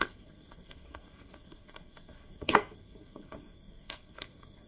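Small sharp clicks and taps of a screwdriver and metal parts on a Shimano Stradic CI4+ spinning reel's rotor being taken apart, with a loud click about a third of half a second in and the loudest near the middle, over a faint steady high-pitched tone.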